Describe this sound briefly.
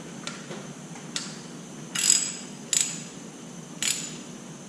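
Hand socket ratchet clicking in about a dozen short strokes, sharp and metallic.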